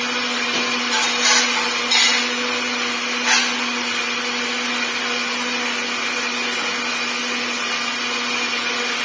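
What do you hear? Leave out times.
A steady electric motor hum runs throughout, over a faint even hiss.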